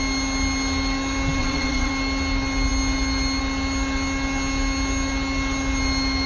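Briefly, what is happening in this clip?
Handheld electric blower running steadily with a constant motor whine and rush of air, blowing into a charcoal fire to bring the coals up to heat.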